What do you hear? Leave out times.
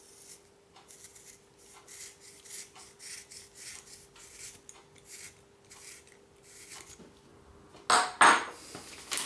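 Steel hand reamer twisted by hand inside the plastic tail-boom socket of a model helicopter, scraping and clicking as it cuts out broken carbon fibre to enlarge the hole. It comes in short strokes with a few louder scraping spells, over a faint steady hum.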